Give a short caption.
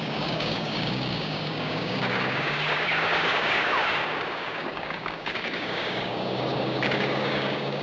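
Military vehicle engines droning steadily, the pitch shifting a few times.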